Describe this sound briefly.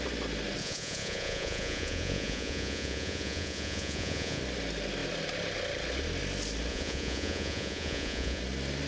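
Frontera 4x4's engine running under load off-road, its revs rising and falling again and again as the vehicle is worked slowly over rough, steep ground.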